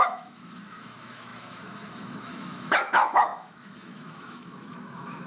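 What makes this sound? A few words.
dog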